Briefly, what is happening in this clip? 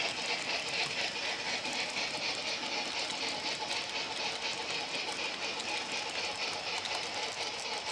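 Model freight cars rolling steadily past on track, their metal wheels making a continuous fast rattling clatter over the rail joints.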